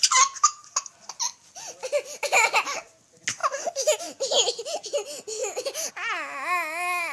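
Toddler laughing hard while being tickled on the belly, in quick breathy bursts. Near the end comes one long, wavering squeal of laughter that cuts off.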